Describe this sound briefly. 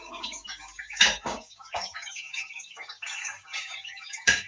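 Fish frying in a pan of oil, sizzling and crackling, with a series of sharp clinks and knocks of a utensil against the pan as fried pieces are lifted out and fresh ones put in.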